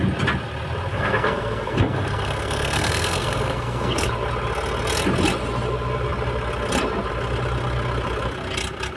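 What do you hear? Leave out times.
Diesel engines of a Mahindra 575 DI tractor and a backhoe loader running steadily under heavy load, with the tractor straining hard enough on its loaded trailer that its front wheels lift. Voices call out several times over the engines.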